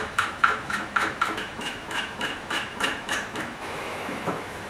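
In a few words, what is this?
ticking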